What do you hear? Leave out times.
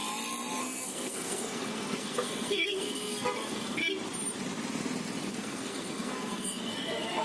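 Jammed road traffic: vehicle engines running in a steady din.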